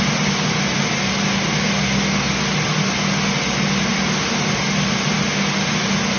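Steady hum and even hiss of a running CNC horizontal milling machine, holding constant throughout.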